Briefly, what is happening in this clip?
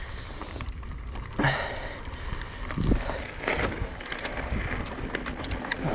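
Mountain bike rolling down a dirt singletrack: steady tyre and wind noise on the helmet microphone, with frequent short clicks and rattles from the bike over bumps.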